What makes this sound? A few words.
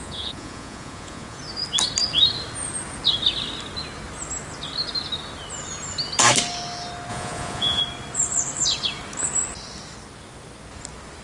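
air rifle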